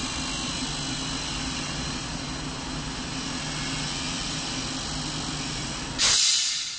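Shop press's power unit running with a steady hum and hiss while its ram retracts after pressing a bushing into a trailing arm. Near the end comes a sudden loud hiss that dies away within about a second, and the machine stops.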